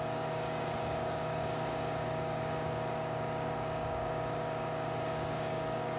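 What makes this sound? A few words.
water pump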